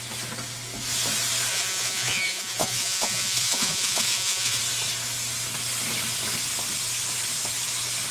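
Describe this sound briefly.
Bite-sized seasoned chicken pieces sizzling in hot oil in a wok just after a splash of soy sauce, the sizzle swelling and easing as they are stirred. Occasional short knocks sound against the wok.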